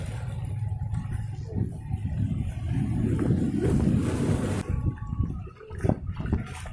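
Wind buffeting a phone's microphone as an uneven low rumble, with sea surf on a rocky shore behind it. A few short knocks come in the last couple of seconds.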